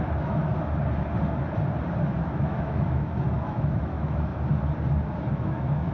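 Steady stadium ambience during play: a low, even rumble with a faint murmur from a sparse crowd, no cheers or whistles standing out.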